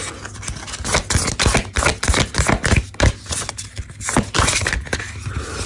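A deck of oracle cards being shuffled by hand: quick, irregular papery snaps and slaps of cards against one another, a few of them louder near the middle.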